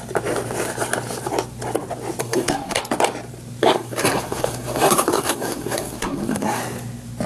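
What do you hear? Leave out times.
Scissors cutting two plastic tie straps on a cardboard box insert.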